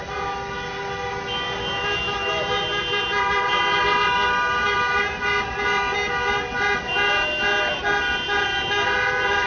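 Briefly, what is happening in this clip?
Many car horns honking at once from a long line of cars, held and overlapping into a steady din: celebratory honking after a football victory.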